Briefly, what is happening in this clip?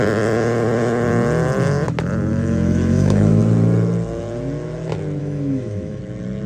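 Rally cars launching hard from the stage start line one after another.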